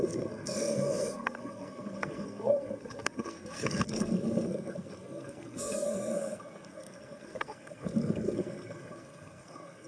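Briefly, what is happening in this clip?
Underwater scuba breathing through a regulator.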